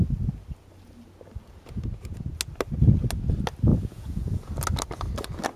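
Wind buffeting the camera microphone in irregular low gusts. A quick run of sharp clicks and ticks comes through the middle, loudest about two and a half and four and a half seconds in.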